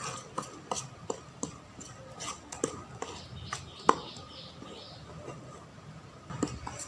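Small wire whisk stirring cake batter in a metal bowl: faint, irregular clicks and scrapes of wire on the bowl, with one louder tap about halfway through.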